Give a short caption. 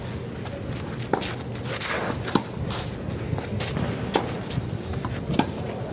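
Tennis ball being rallied back and forth on a clay court.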